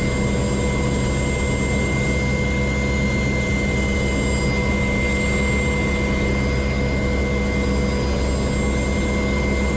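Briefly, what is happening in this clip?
AgustaWestland Merlin helicopter heard from aboard: its three turboshaft engines give a steady high whine over a loud, even rotor and transmission drone, holding the same pitch and level throughout.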